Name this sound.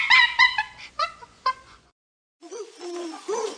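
monkey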